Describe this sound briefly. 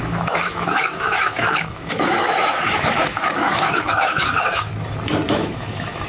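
Metal spoon stirring boiling coconut milk in an aluminium pot, scraping and clinking against the pan, with the bubbling of the boil underneath.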